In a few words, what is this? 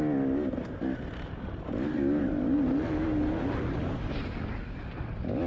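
engine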